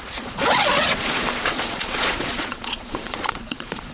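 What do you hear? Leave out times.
Photo gear being handled.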